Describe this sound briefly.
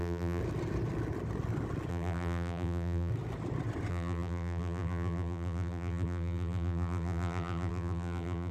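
A steady low engine drone under road and wind noise.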